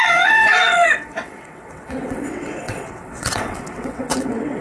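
A rooster crowing, its call ending about a second in, followed by soft low clucking of chickens and two sharp clicks.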